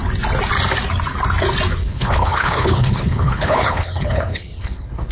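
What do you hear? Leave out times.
Soapy water sloshing and splashing in a washbasin as hands scrub a baby macaque.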